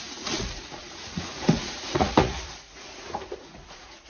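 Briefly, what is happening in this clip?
Handling noise as laundry baskets are unpacked and set down: rustling with several dull thumps and knocks.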